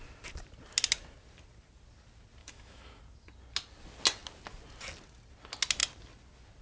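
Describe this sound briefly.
Click-type torque wrench tightening primary cover bolts to 10–12 ft-lb: a scattering of sharp metallic clicks, some in quick pairs.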